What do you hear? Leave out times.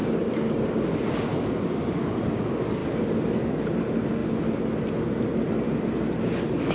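A steady motor hum with a noisy wash over it, broken by a few brief knocks or splashes.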